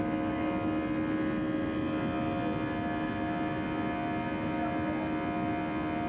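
Airbus A320-family airliner's jet engines heard inside the cabin during the climb after takeoff: a steady rushing noise with a chord of several steady whining tones over it.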